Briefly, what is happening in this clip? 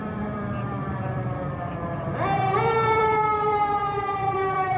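Fire engine's mechanical Q siren winding slowly down in pitch.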